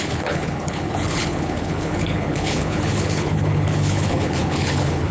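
Light handling noise of a smartphone being lifted out of its cardboard box in its protective wrap, with a couple of soft clicks in the first half second, over a steady low room hum.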